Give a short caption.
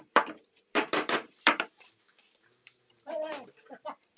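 A few light knocks of a hammer on wood.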